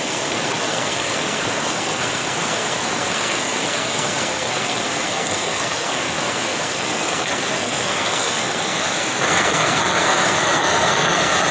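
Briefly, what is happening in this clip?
Fast-flowing rocky river rushing steadily over stones.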